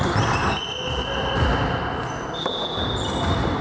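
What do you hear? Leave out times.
Sneakers squeaking on a gym floor during an indoor volleyball game, in many short high squeals at differing pitches.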